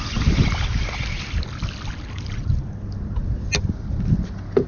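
A hooked small redfish splashing at the surface as it is reeled in, over a steady rumble of wind on the microphone; the splashing stops about halfway through and two sharp clicks follow as the fish is lifted out of the water.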